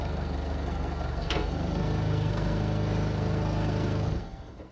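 An engine running steadily; it gets louder about two seconds in and stops shortly before the end.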